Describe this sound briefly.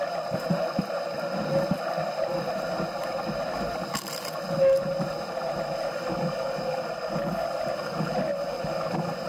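Water rushing and gurgling along the hull of a Musto Skiff sailing dinghy under way, a steady loud rush with a few brief louder splashes.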